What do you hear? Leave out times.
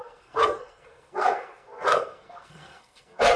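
Dogs barking.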